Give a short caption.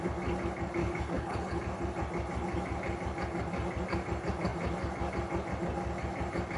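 An engine idling steadily with an even, rapid pulse.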